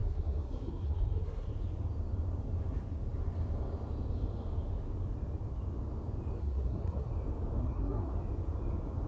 Solnechnaya Ulitsa, Novoaleksandrovo, Moskovskaya oblast, Russia - Birds and planes near Klyazma river
Recorded at Health complex Klyazma during days of the iУчитель contest.
28 April, 06:20